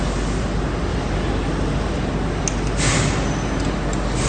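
Steady low machinery hum. A sharp click comes about two and a half seconds in, followed by two short hisses.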